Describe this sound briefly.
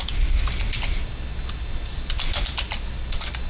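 Computer keyboard typing: irregular clusters of keystroke clicks, with a steady low hum underneath.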